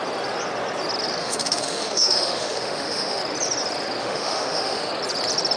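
A flock of swifts (Ababil) circling overhead, giving repeated high, buzzy, falling screams about once or twice a second; the loudest comes about two seconds in. Under it is the steady murmur of a large crowd.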